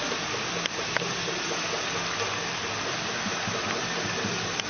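Thattai (flat rice-flour discs) deep-frying in a kadai of hot oil: a steady bubbling sizzle with a few sharp pops.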